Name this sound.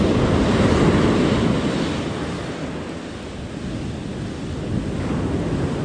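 ocean surf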